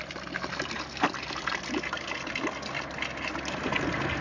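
A thin stream of water falling from a metal spout into a stone basin, splashing steadily, with one sharper splash about a second in.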